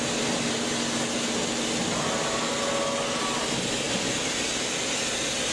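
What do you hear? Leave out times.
OKK HM80S horizontal machining center running under power: a steady mechanical hum and hiss.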